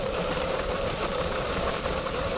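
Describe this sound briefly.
Dog sled moving at speed: runners hissing and scraping over packed snow, with wind rushing over the helmet-mounted camera. A steady drone with a faint squeal runs under the hiss.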